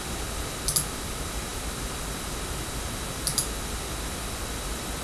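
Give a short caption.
Four short computer mouse clicks, the last two close together, over a steady hiss.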